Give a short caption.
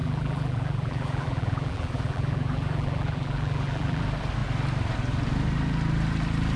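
Vehicles driving through floodwater.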